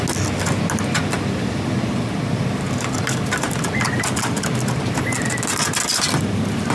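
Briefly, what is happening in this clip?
Small tools and phone parts being handled during a phone repair.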